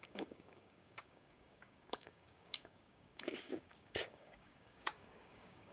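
Children biting into and chewing a frozen Solero ice lolly: a scattering of short, soft bites and mouth clicks at irregular intervals.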